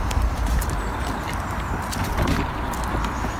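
Porsche 718 Cayman door being opened: a single latch clunk about two seconds in, with a few faint clicks before it, over a steady low rumble.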